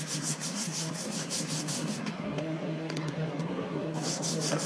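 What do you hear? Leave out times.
A small spoon scraped rapidly back and forth on wet concrete, in three spells.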